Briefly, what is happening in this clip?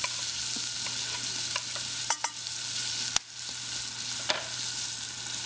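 Diced onions going into hot oil in a cast-iron Dutch oven.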